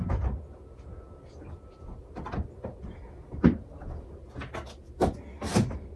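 Room door being opened: a sharp latch click a little past the middle, among several softer knocks and thumps.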